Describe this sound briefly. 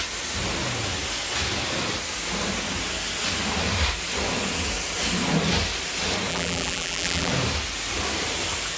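Steam carpet cleaner's wand running: a steady loud hiss as it sprays and draws across the carpet, with irregular low thumps underneath.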